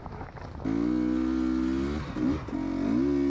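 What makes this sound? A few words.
motorcycle engine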